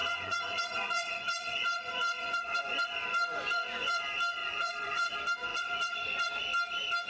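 Horns held in one long, unbroken, steady blare, with a rapid, uneven clatter of knocks beneath it, as at a noisy street protest.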